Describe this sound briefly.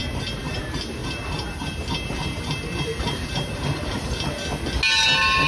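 0-6-4T tank steam locomotive standing with a steady hiss and low rumble.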